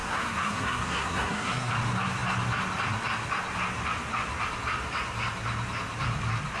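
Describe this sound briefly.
Model steam trains running on a model railway layout.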